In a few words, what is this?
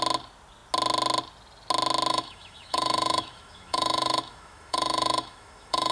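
crossing bell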